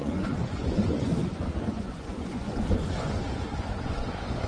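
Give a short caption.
Wind buffeting the microphone over the steady rush of a center-console motorboat running fast through choppy water, its hull throwing spray.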